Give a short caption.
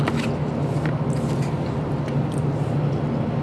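Steady low hum, with scattered small clicks and crunches of someone chewing fried food close to the microphone.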